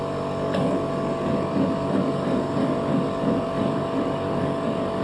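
Steady hum of workshop machinery with several steady tones. A sharp click comes about half a second in, then a low irregular rattle as the blade-tilt handwheel of a sliding table saw is turned.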